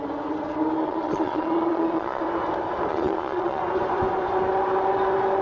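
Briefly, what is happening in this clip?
2018 RadRover electric bike's rear hub motor whining as the bike picks up speed under power.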